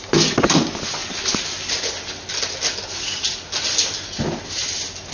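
Close handling noise: irregular scraping and rustling with sharp clicks, the loudest about half a second in.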